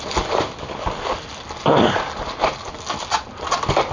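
Crinkling and rustling of a foil-faced bubble-insulation wing bag as a foam model-airplane wing is pushed down into it: irregular crackles, with a louder rustle about halfway through.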